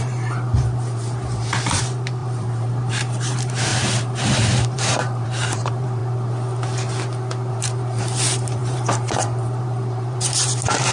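Scattered rustles, clicks and light knocks of handling close to the microphone, over a steady low electrical hum. There is a longer rustle about halfway through and a quick run of clicks near the end.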